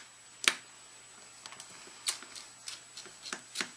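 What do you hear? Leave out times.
Irregular small clicks and ticks, some in quick runs, from hands working a metal key-ring clip off a small plastic action camera and handling its case.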